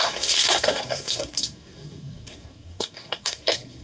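A kitchen knife slashing through a plastic water bottle: a loud crunch of plastic with water splashing out, lasting a second and a half. It is followed by several light, sharp clicks.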